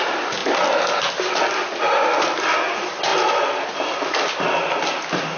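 Footsteps and scuffs on a debris-strewn concrete floor in a small room, a run of irregular knocks about once a second.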